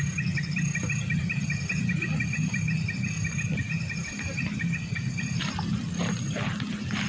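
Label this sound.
insect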